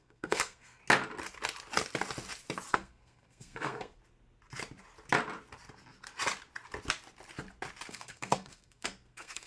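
Plastic shrink wrap being picked at, torn and crinkled off a sealed hockey card hobby box, in an irregular run of crackles, scratches and rips.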